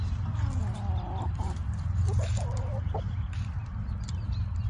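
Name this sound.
chicken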